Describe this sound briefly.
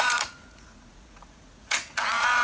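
An Olympus Trip AF 50 compact 35mm film camera is handled while film is loaded: a run of sharp plastic clicks and snaps from the back door and controls.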